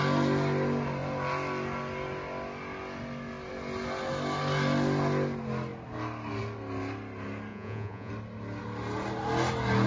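Pickup truck engine revved hard and held high while its rear tires spin through a smoky donut burnout. The revs drop about five and a half seconds in, then climb back up to their loudest near the end.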